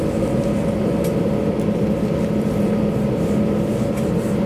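Steady cabin noise inside an Airbus A321-200 taxiing after landing: the engines' even hum at taxi power over a constant low drone and air hiss.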